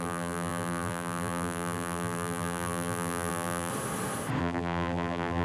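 Steady aircraft noise on an airport apron: a continuous hiss with a high steady whine. About four and a half seconds in it changes abruptly: the high whine drops out and a lower rumble takes over.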